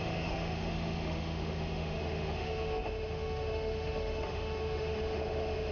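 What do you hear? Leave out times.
Race car engine heard from inside the caged cockpit under hard acceleration, its pitch repeatedly climbing, dropping and climbing again through gear changes and lifts, over a steady rush of road and wind noise.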